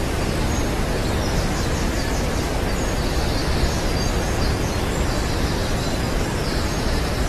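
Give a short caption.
Wind rushing through pine trees as a steady low rush.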